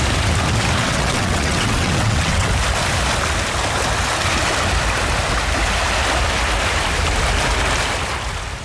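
Wind rushing and buffeting over the microphone, a steady rough rumble that eases a little near the end.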